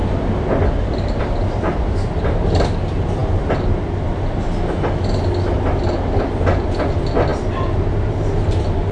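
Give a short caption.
Cabin running noise of a London Overground Class 710 electric train moving along the line: a steady low rumble of wheels on rail, with scattered clicks and knocks.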